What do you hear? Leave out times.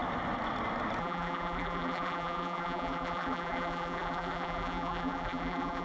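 Model freight train running past at close range: a steady, unbroken running noise of the cars rolling on the track.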